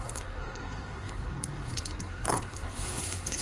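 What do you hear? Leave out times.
Small costume-jewellery pieces clinking as they are handled and sorted.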